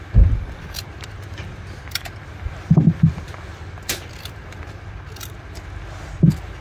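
Vegetables and a kitchen knife being handled on a wooden cutting board: three soft knocks and several light, sharp clicks and scrapes.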